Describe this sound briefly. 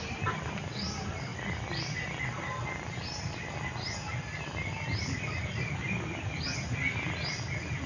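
Outdoor ambience.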